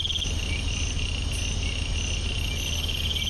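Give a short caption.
Night insects chirping.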